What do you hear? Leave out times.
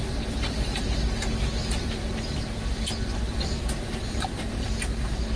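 Eating sounds: a plastic spoon clicking and scraping in a plastic food container, with chewing, over a steady low hum.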